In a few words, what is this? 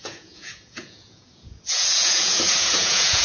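sizzling pan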